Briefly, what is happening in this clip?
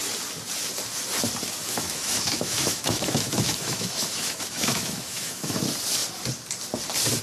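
A large empty cardboard box shuffling and sliding over carpet as it is pushed from underneath: cardboard rustling and scraping, with a string of sharp knocks and taps from its flaps and walls.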